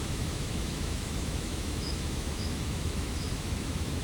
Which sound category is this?
Soundscapes > Nature